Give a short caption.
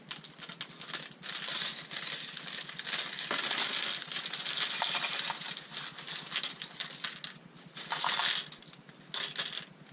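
Plastic LEGO parts bag crinkling and small plastic bricks clattering as they are tipped into a cardboard box and sifted by hand, a steady stream of small clicks and rustles.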